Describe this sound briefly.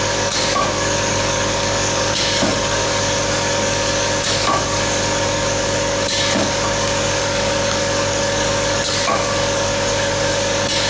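Semi-automatic coffee valve applicator machine running with a steady electrical hum.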